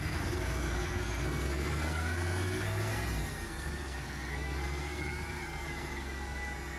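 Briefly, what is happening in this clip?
1996 Chevrolet K2500's 6.5-litre turbo-diesel V8 running hard on a chassis dyno through a 4-inch straight-pipe exhaust, in stock tune.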